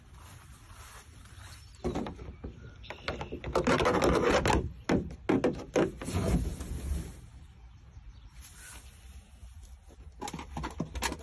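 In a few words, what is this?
shed door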